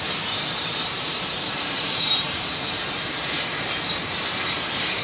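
Steady machine noise from rooftop construction work mixed with wind on the microphone, with a thin high whine on top and small swells about two and four and a half seconds in.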